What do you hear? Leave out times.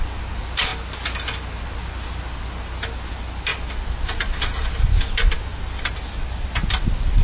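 Scattered light clicks and taps at irregular intervals.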